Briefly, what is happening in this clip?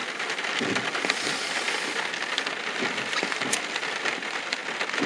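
Steady rain falling on a car, heard from inside it: an even hiss dotted with many small drop ticks.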